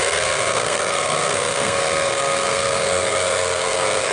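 Electric power tool motor spinning up and then running steadily. Near the end the sound changes abruptly to a thinner, higher tone.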